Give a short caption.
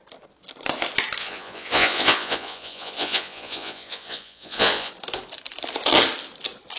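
Cardboard packaging being handled.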